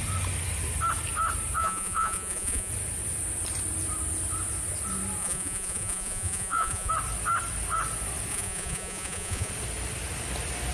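A crow cawing in runs of four short caws, one early and one in the middle, then twice more near the end, over a steady low rumble.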